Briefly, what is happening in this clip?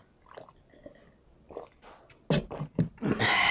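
A person swallowing water from a glass jar in small gulps.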